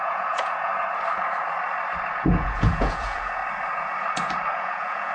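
Handling noise: two or three dull knocks a little before halfway through as the handheld RC transmitter is shifted close to the camera, over a steady mid-pitched hum and a few faint clicks.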